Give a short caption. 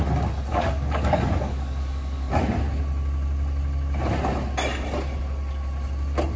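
Natural-gas automated side-loader garbage truck running steadily while its hydraulic arm dumps recycling carts into the hopper.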